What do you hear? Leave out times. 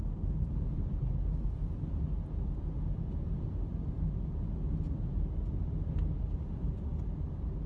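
Steady road noise inside a moving car: engine and tyres running on a rain-wet road, an even low rumble with no change in pace.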